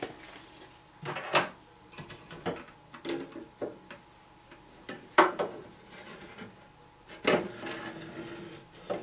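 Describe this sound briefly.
An old steel railway paraffin lamp being handled and turned on a stainless steel draining board: irregular knocks, clanks and short scrapes of metal, a few of them sharp.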